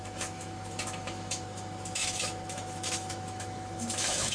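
Microwave oven running with a steady hum while compact discs inside arc and spark, giving irregular sharp crackles and pops. A thin steady tone in the hum cuts out near the end as a hiss swells.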